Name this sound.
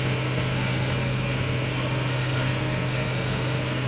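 motor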